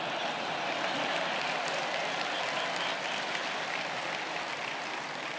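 Congregation applauding steadily after a joke, easing off slightly near the end.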